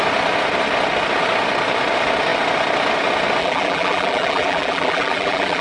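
Truck engine running steadily with an even, unchanging drone.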